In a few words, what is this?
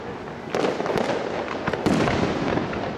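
fireworks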